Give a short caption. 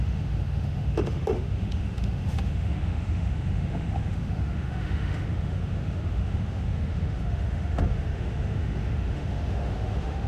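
Truck engine idling steadily, with a few sharp clicks and knocks along the way.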